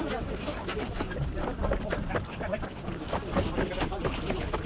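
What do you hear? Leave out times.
Wind rumbling on the microphone aboard a small sailboat, with scattered light clicks and knocks.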